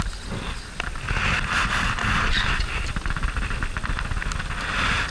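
Wind buffeting the camera microphone as a steady low rumble, with scattered knocks and rustles of handling.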